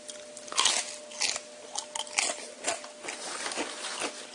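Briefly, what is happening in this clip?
Close-miked chewing of crunchy tortilla chips.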